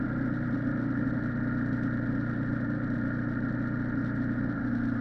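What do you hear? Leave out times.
Motorcycle engine running on the road.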